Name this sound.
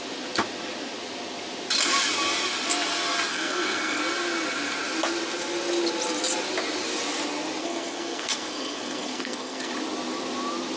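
handling noise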